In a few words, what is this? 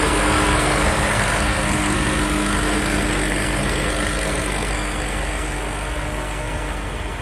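car engine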